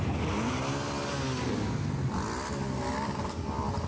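Several cruiser and touring motorcycles riding slowly past over a steady low engine rumble. Their engines rise and fall in pitch several times as riders roll on and ease off the throttle.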